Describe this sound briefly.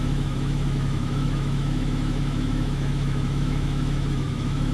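Inline-six engine of a 1984 AMC Eagle idling steadily on its freshly rebuilt Motorcraft 2150 two-barrel carburettor while the idle is being adjusted. A thin, steady whine sits above the engine sound.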